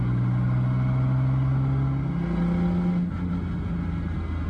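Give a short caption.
Lexus IS300's 2JZ-GE inline-six engine running under way, heard from inside the cabin, its pitch holding and stepping as the car drives.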